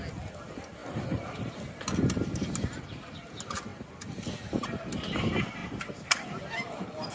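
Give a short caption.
Outdoor crowd bustle with indistinct background voices, and a few short sharp clicks.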